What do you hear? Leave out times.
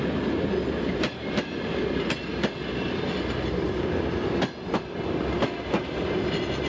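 Russian passenger train carriages rolling past close by: a steady rumble with irregular sharp clacks of the wheels over rail joints.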